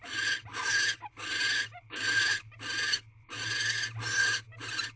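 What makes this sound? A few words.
barn owl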